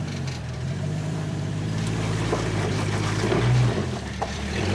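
Lifted rock-crawling Jeep Wrangler's engine working under load as it climbs over granite boulders, revving up a little past three seconds in, easing off briefly about a second later, then pulling again.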